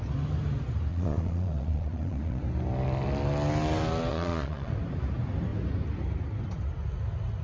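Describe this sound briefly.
Car engines with loud exhausts driving past one after another.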